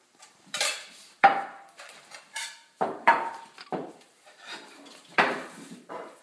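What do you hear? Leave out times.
Dishes clinking and knocking as plates are set down on a dining table.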